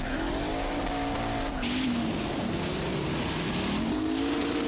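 Twin-turbo 5.3-litre V8 of a Corvette C6 drift car running hard over a steady rushing noise. The engine note drops about two seconds in, then climbs back up a little before four seconds.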